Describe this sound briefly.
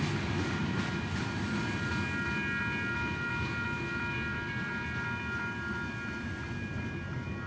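Freight train of covered hopper cars rolling past at speed, its wheels clattering steadily over the rails, with several steady high ringing tones over the rumble.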